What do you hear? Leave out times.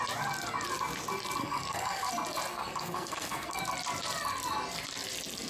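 Hands kneading and squishing a thick, wet batter of ground urad dal and grated ash gourd in a steel bowl: irregular wet squelches and clicks.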